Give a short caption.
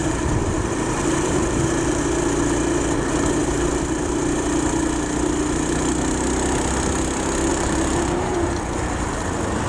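Go-kart's small gas engine, driving through a torque converter, running steadily under way with its revs rising and falling as the kart speeds up and slows down.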